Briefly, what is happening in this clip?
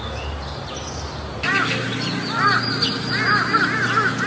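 Birds calling.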